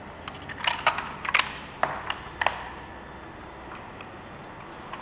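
A quick run of sharp hard-plastic clicks and knocks, about eight between a half and two and a half seconds in, as a small toy RC stunt car and its remote control are handled.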